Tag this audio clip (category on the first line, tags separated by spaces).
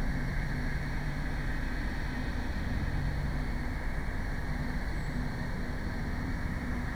Soundscapes > Nature
phenological-recording nature sound-installation